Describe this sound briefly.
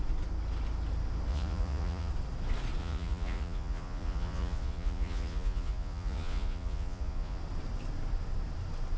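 Steady low rumble of a city route bus's engine and tyres on the road, heard from inside the cabin at the front while the bus is driving.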